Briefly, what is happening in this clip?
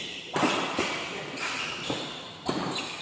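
Badminton rackets striking the shuttlecock in a fast doubles rally, about six sharp hits, with players' shoes scuffing and squeaking on the court floor.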